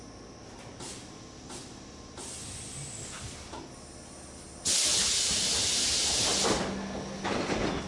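Tobu 8000 series electric train standing at a station: a loud burst of compressed air hissing out for about two seconds, with a shorter hiss before it and another after. A low steady hum sets in right after the big hiss.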